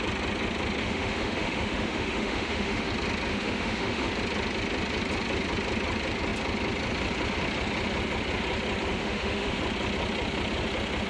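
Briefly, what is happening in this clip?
IMT 577 DV tractor's diesel engine running steadily under working load, driving a SIP Tornado 80 tractor-mounted corn picker, whose machinery runs along with it.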